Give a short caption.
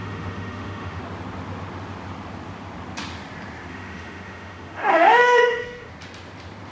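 A kendoka's kiai.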